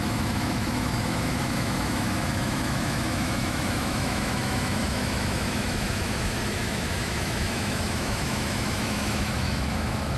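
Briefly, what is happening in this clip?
GM 6.0L V8 engine idling steadily.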